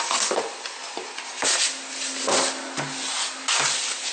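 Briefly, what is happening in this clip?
Paper shopping bag rustling and thin foam packing sheets crinkling as ceramic dishes are lifted out and unwrapped, with a few light knocks as wrapped pieces are set on a wooden table.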